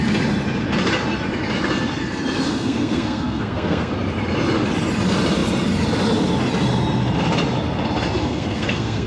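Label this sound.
freight train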